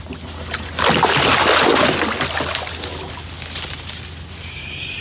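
Loud splashing in reedy lake water about a second in, lasting a second and a half: a speared carp thrashing at the surface.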